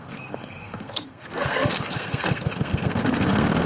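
Honda Harmony 215 push mower's engine pull-started after a tune-up: a sharp click, then the engine turns over in rapid strokes and catches about three seconds in, settling into a steady run.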